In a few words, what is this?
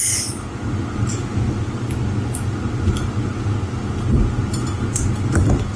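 vacuum chamber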